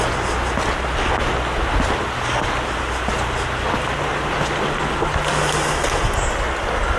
burg/wupper: müngstener straße - bring it back to the people: miniatures for mobiles soundwalk
miniatures for mobiles soundwalk (in a hurry)
a test walk through my miniature "heimat, liebe"; from müngstener straße to eschbachstraße
bring it back to the people: november 27, 2012